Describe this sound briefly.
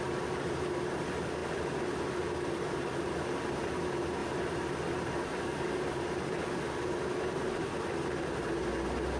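Interior of a natural-gas New Flyer C40LF transit bus on the move.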